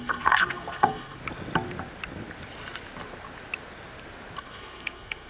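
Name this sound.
water splashing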